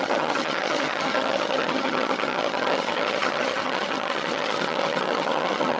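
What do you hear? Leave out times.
C2 class narrow-gauge steam locomotive working along the line, a steady stream of chuffing exhaust beats with hiss of steam.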